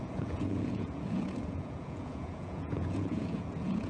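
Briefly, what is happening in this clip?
Blizzard wind gusting hard against the microphone.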